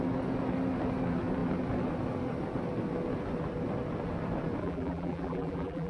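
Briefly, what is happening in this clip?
Ski-Doo Expedition Xtreme snowmobile's two-stroke engine running steadily along the trail.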